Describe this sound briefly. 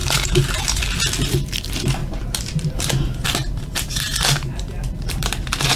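Upper Deck Trilogy hockey card pack wrappers being slowly torn open by hand, crinkling and tearing in irregular bursts.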